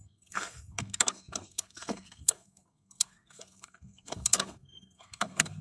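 Ratchet wrench clicking in short irregular runs as the throttle body's mounting bolts are tightened down, with metal clinks of the socket on the bolts.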